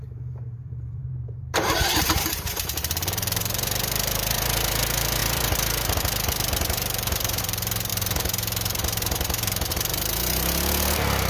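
Kohler Courage 20 hp single-cylinder engine on a Troy-Bilt Super Bronco being cranked, catching about one and a half seconds in on fuel squirted into the carburetor at full choke, running loudly with some surging, then sputtering out near the end. It dies as it tries to run on its own gas: the carburetor, its bottom solenoid gasket leaking fuel, is not feeding it.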